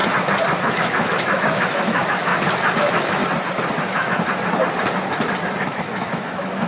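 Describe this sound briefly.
Steam tank locomotive working a train of passenger coaches past at speed, its rapid exhaust beats mixed with the clatter of the coaches on the rails.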